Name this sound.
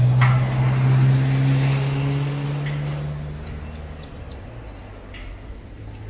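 truck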